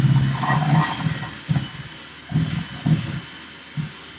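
Electric hand mixer running, its beaters whisking a chocolate mixture in a bowl. It is loudest in the first second or so, then quieter with a few short surges.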